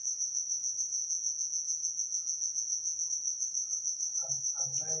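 Insect trilling: a high, steady note pulsing about six times a second.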